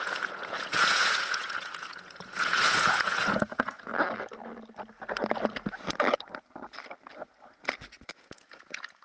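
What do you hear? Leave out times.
Seawater splashing and sloshing against a 360 camera held at the waterline of a bodyboard, the lens dipping partly under the surface.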